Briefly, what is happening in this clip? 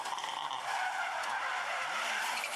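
Subaru Impreza WRC rally car's turbocharged flat-four boxer engine driven hard through a tarmac stage; the engine note falls and rises several times as it brakes, shifts and accelerates past.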